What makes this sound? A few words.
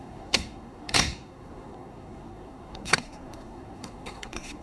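figure handling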